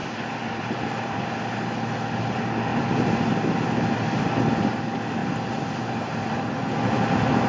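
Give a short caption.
John Deere C670i combine harvester running steadily as it cuts wheat, a continuous mechanical drone with a few steady tones.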